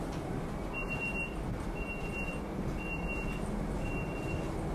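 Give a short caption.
Warning signal inside an ESh2 Eurasia (Stadler KISS) double-deck electric train carriage.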